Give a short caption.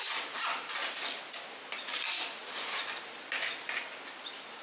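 A spoon scraping wet fruit pulp off a plastic mesh sieve and clinking against an aluminium pan beneath it, in a string of short, irregular scrapes and clicks.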